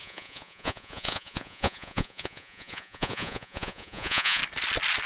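Irregular clatter of knocks and clicks as tools and pieces of wood are shifted about on a workbench, with a rustling scrape near the end.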